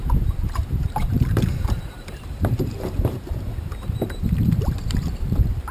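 Wind rumbling on the microphone out on open water, with scattered light clicks and knocks as a kayak anchor line is pulled and its rope reel is handled.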